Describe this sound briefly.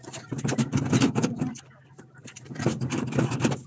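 Hammer tapping on a plywood panel in quick runs of strikes, with short pauses between the runs.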